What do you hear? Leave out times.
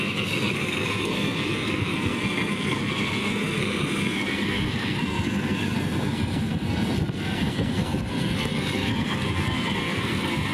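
Rice combine harvester engine running steadily and loud, a constant mechanical drone with no change in speed.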